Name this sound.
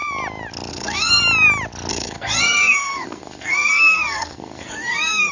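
kitten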